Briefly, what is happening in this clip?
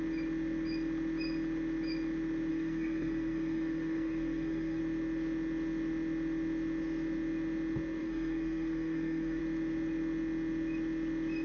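Incubator's steady electrical hum.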